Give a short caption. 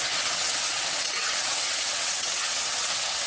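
Sausage slices, pepper rings and tomato sizzling in oil in a wok, a steady frying hiss.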